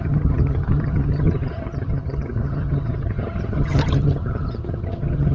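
A hooked common carp (sazan) splashes once at the water's surface about four seconds in while being played on the rod, over a steady low rumble.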